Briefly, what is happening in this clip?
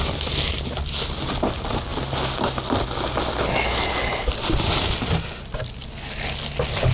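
Packing paper and bubble wrap rustling and crinkling inside a cardboard box as things are lifted out, with scattered light taps and clicks.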